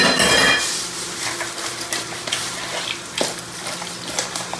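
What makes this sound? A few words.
plate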